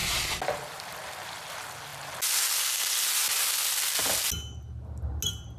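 Food sizzling as it stir-fries in a hot pan. The sizzle gets much louder about two seconds in and drops away abruptly about four seconds in. A sharp click follows near the end.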